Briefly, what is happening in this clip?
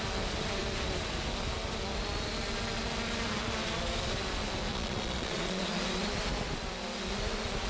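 Quadcopter drone's electric motors and propellers whining, several pitches shifting up and down together as the motors speed up and slow down, over steady wind rumble on the onboard microphone.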